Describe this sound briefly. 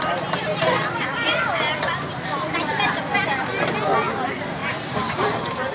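Market chatter: several people talking close by, over a background hubbub of voices.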